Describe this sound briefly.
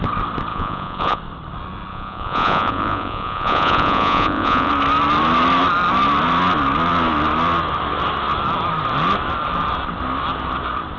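Motocross dirt bike engine revving up and down over and over as it is ridden hard around a track, heard close through a helmet camera, with a few brief dips when the throttle is eased.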